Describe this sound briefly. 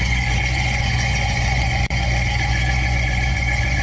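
1966 Ford Mustang's modified 302 small-block V8, built to over 420 hp, idling steadily.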